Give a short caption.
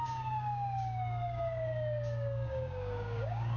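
A 1991 Seagrave fire engine running.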